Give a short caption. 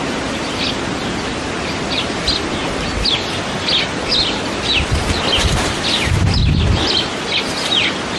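Small birds chirping, many short high chirps in quick runs.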